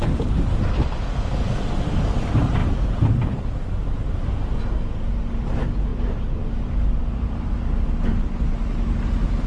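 Motorhome engine running at low speed, heard from the cab, as it creeps down a slipway and onto a car ferry, with a few short knocks along the way. From about halfway a steady low hum of fixed pitch sets in under the rumble.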